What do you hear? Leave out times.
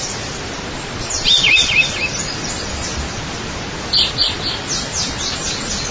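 Birds calling close by.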